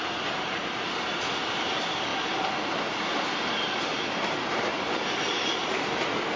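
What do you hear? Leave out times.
R188 subway train pulling into a station and slowing: continuous wheel and running noise on the rails, with a motor whine that falls in pitch as the train slows.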